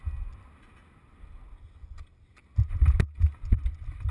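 Low wind rumble on a helmet-mounted camera as a BMX bike rolls off the start hill, then several loud thumps and knocks from about three seconds in as the rider crashes onto the grass.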